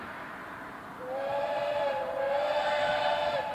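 Narrow-gauge steam locomotive sounding its chime whistle, several notes together, starting about a second in and held for over two seconds with a slight dip partway through.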